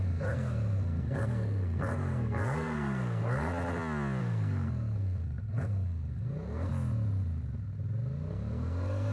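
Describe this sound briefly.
Yamaha MT-07's 689 cc parallel-twin engine, fitted with an Arrow Works aftermarket exhaust, being revved while standing still.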